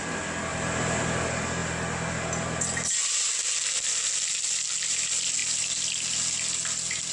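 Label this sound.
frying onions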